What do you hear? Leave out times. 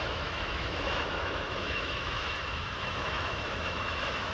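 Boeing 787-9 Dreamliner's GEnx turbofan engines running at low taxi power: a steady jet rumble and hiss with a faint high whine, slowly fading as the airliner rolls away.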